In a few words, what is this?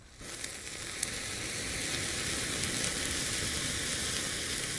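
igniter burn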